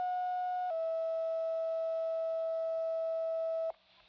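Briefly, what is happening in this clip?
Motorola fire pager receiving a dispatch tone-out.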